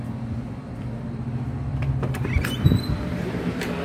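Footsteps and a door being opened as someone steps from a patio indoors: a few clicks, a short rising squeak and a thump about two to three seconds in, over a steady low hum.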